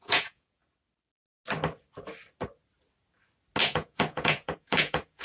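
Knife chopping pineapple on a wooden cutting board: a few separate cuts, then a quick run of about ten chops near the end.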